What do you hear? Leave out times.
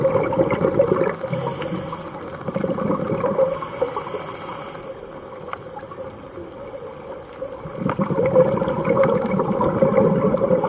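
Scuba regulator breathing underwater.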